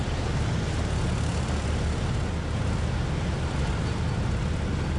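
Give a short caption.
The George Black ferry's engine running under way with a steady low drone, over an even rush of water and wind.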